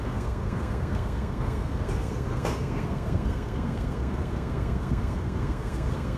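River car ferry's engine running with a steady low rumble, heard from the deck as the boat pulls away from the landing. A brief click about two and a half seconds in.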